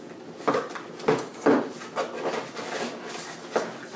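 Small cardboard box being opened by hand: its flaps pulled open and handled, giving a series of short, irregular crackles and scrapes of card, the loudest a little under two seconds in.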